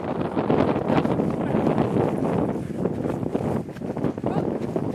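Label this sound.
wind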